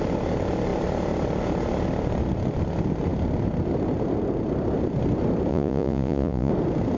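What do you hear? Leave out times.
Club rental kart engine running hard around a track, heard from the driver's seat, its pitch rising and falling gently as the kart speeds up along the straights and slows for the corners.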